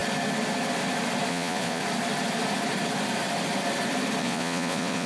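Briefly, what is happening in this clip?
Stenz Feeder 400 feeder running: a steady whirring hum from its vacuum blower and belt drive.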